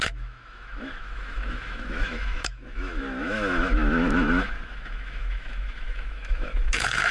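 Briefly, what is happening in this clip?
Husaberg TE 300 two-stroke enduro motorcycle engine revving up and down over and over as it is ridden, heard through a helmet-mounted camera. A few sharp knocks and a short rush of noise late on come through over it.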